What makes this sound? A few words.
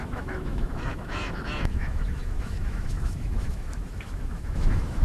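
animal calls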